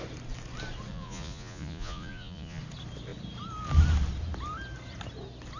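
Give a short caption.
Newborn kitten mewing: a series of short, thin, rising-and-falling mews, about six of them, with a faint rustle of the puppy pad.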